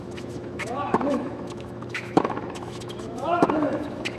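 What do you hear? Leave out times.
A long tennis rally on a hard court.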